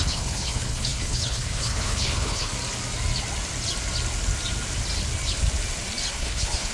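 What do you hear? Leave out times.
Outdoor pond ambience.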